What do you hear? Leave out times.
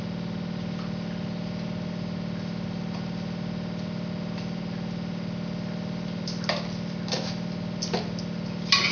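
A steady low mechanical hum throughout.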